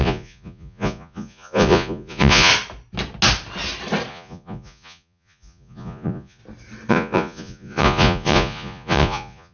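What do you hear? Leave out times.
Handling sounds of glass food-storage dishes: lettuce leaves rustling as they are packed in, and knocks and clicks as the plastic lid goes on and the glass dishes are moved on a glass cooktop. They come in two irregular clusters with a lull between.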